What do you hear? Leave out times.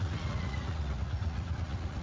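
A motor vehicle on the move: a steady low engine and road rumble.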